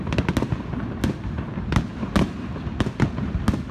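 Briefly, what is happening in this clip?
Aerial fireworks display: many shells bursting one after another, with overlapping sharp bangs, deep booms and crackle from the bursts.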